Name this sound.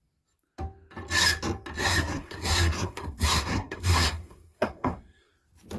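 hand file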